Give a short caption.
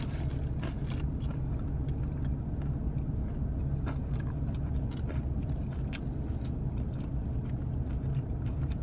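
Close-up biting and chewing of a burger topped with crunchy corn nuts and tortilla strips, with sharp crunches now and then.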